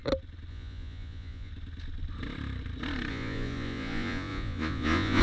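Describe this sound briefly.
Dirt bike engine revving under load on a trail climb.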